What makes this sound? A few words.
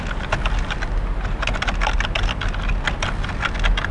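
plastic kite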